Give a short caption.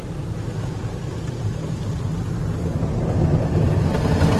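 Ryko Monarch II touch-free rollover car wash spraying the car, heard from inside the cabin.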